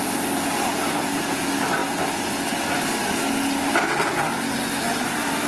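Caterpillar 320D excavator's diesel engine running steadily under working load, with a brief louder clatter about three and a half seconds in.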